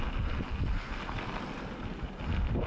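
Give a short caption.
Wind buffeting an action camera's microphone on a mountain bike riding fast downhill, with a rumble and rattle from the tyres rolling over a gravel trail; it rises and falls with the speed of the ride.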